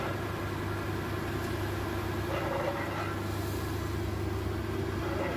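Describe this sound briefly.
Heavy diesel engines of a Dynapac asphalt paver and a tipper lorry running in a steady low drone while the lorry's raised body tips asphalt into the paver's hopper.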